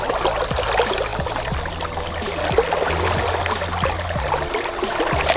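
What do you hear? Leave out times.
Shallow river current flowing and rippling over rocks, a steady rushing haze.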